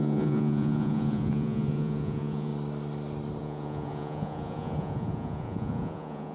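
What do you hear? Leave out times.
A train approaching and passing over the level crossing.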